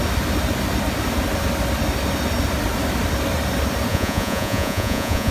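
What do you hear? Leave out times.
Steady loud noise inside a C-130H Hercules cargo hold in flight with the rear ramp and cargo door open: the four Allison T56 turboprops running, mixed with air rushing past the open ramp. A steady whine-like tone runs through the noise.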